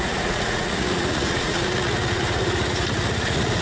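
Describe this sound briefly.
A homemade tank's engine running steadily as the tank drives and tows a car chassis.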